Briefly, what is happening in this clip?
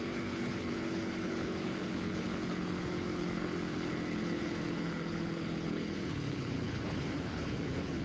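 Kawasaki Ninja 250R parallel-twin motorcycle engine running on the move over a steady rush of wind and road noise.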